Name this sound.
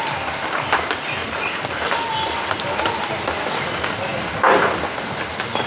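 ambience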